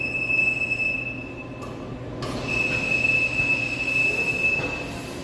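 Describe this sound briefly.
Doosan Puma 800LMB II CNC turning center running its spindle with the large four-jaw chuck spinning empty.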